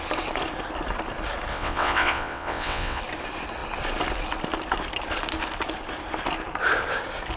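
Mountain bike rolling along a dirt trail: steady tyre and riding noise with scattered sharp clicks and rattles from the bike, the sharpest about one and a half seconds in, over a low wind rumble on the microphone.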